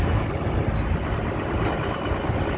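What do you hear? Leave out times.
Silage truck's engine running steadily as the truck reverses slowly, heard from the cab.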